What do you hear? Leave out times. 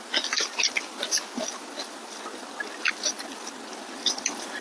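Close-up eating sounds.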